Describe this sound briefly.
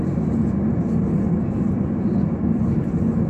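Steady low background hum, unchanging throughout, of the kind a running fan or air conditioner makes in a small room.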